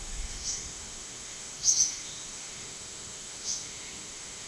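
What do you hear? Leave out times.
Outdoor ambience: a steady high insect buzz.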